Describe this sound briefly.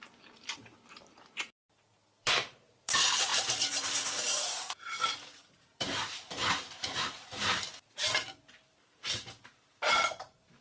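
Kitchenware and food containers being handled: a run of about two dozen separate sharp clinks, knocks and scrapes, with a few spells of steady noise between them.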